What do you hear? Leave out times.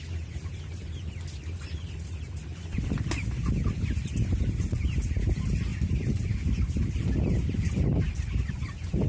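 Flock of 23-day-old broiler chickens (MB Platinum Japfa) clucking over a steady low hum.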